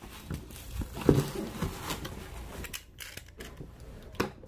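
Snap-off utility knife slicing through a corrugated cardboard box in a series of short strokes, with the cardboard flaps being handled and pulled open.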